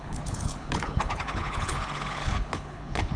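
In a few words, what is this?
coins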